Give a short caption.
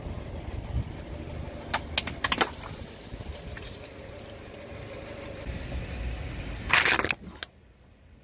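A car tyre slowly rolling over things on pavement, over a steady low car rumble. First it squashes long water balloons.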